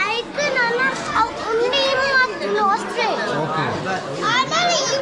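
Children's voices talking and calling out excitedly, overlapping with the chatter of a crowd.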